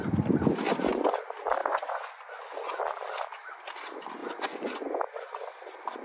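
Cardboard boxes and plastic packaging being shifted and rummaged through, with a run of light rustles, scrapes and small knocks.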